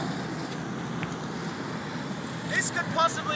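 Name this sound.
car engine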